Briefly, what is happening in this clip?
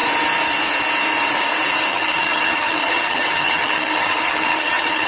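CNC lathe machining a metal part, a steady whine of several tones from the spindle and the cutting tool.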